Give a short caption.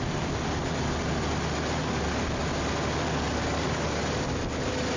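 Massey Ferguson 86-series tractor engine running steadily under load while pulling a plough through the soil, a constant drone with a steady whine held throughout.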